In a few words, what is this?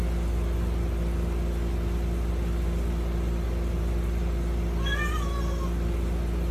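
cat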